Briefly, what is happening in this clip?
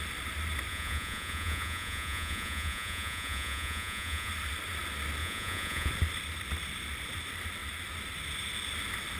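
Bobsleigh runners rumbling and hissing on the ice chute, with wind rushing past the camera, the noise building steadily as the sled gathers speed.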